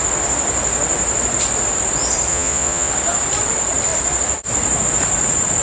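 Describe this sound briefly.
Rainforest insects trilling: a steady, high-pitched drone with no break.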